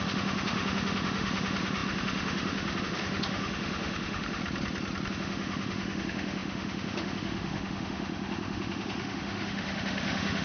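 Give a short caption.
Single-cylinder diesel engine of a Quick G1000 two-wheel hand tractor running steadily under load, with a fast, even chug, as its iron cage wheels churn through a flooded rice paddy.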